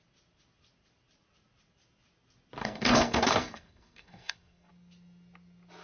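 A camera falling over and clattering: a burst of sharp knocks and rattles about two and a half seconds in that lasts about a second. A few faint clicks and a faint low steady hum follow.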